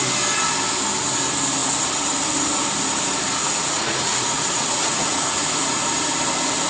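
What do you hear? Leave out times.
Sawmill saw head running steadily as it cuts along a log, a loud, even hiss of blade through wood with a few steady machine tones underneath.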